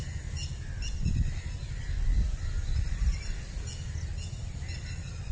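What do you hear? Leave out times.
Several wild songbirds chirping and calling with short, repeated high notes, over a steady low rumble of wind on the microphone.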